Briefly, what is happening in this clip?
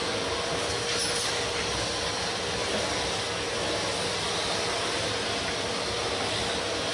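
Numatic Hetty cylinder vacuum cleaner running steadily with a constant motor whine, its floor tool pushed back and forth over carpet, with a few brief clicks.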